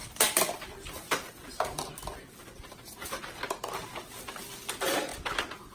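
Clear plastic storage containers being handled: a run of short clicks and knocks of hard plastic lids and bins, with the rustle of a plastic bag about five seconds in.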